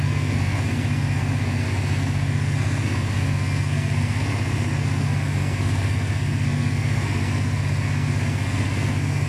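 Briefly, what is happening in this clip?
Diesel engine of a State Railway of Thailand Alsthom diesel-electric locomotive running steadily at close range: a deep, even throb with a slow regular pulse.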